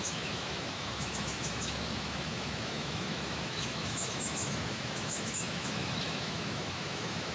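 Insect chirping: short, very high chirps in quick groups of three or four, coming every one to three seconds over a faint steady hiss.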